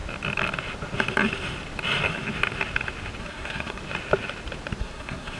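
Irregular rustling, taps and clicks of a caught snook being handled close to the microphone, with one sharper click about four seconds in.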